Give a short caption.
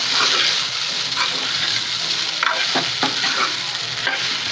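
Sago pearls with peanuts and potato sizzling steadily in hot oil in a frying pan, as a metal spoon stirs them, scraping and knocking against the pan at irregular moments: sabudana khichdi cooking.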